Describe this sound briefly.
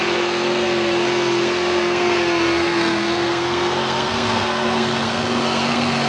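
Small-block V8 of a modified pulling tractor at full throttle under load.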